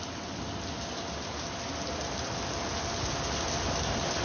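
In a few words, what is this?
rain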